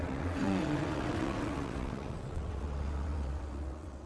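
Street traffic noise with a low rumble. A motor vehicle passes about a second in, its engine pitch rising slightly and then falling away.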